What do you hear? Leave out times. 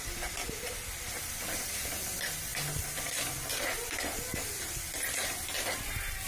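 Chopped onions sizzling as they fry in hot oil in a pot, with a steel spoon scraping and knocking against the pot as it stirs them.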